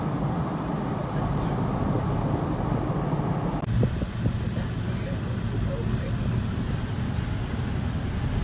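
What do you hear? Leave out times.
Road and wind noise of a moving car heard from inside the cabin.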